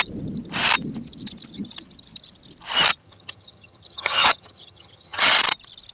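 About six sharp, short clicks, irregularly spaced one to two seconds apart, with a slightly longer one near the end, from hand work on a greenhouse door.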